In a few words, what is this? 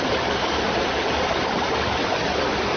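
stream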